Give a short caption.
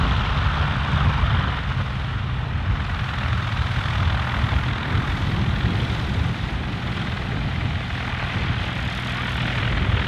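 Light aircraft's piston engine and propeller droning as it climbs away after takeoff, the pitch gliding down as it passes and recedes.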